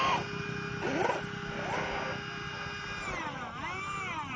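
Electric motor of a radio-controlled speedboat running with a high-pitched whine. There are a few short rising whines in the first two seconds, and the pitch falls and rises several times near the end.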